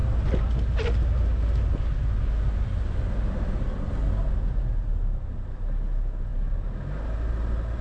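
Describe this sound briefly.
A car driving slowly over a snow-covered street: a steady low rumble of engine and tyres on packed snow.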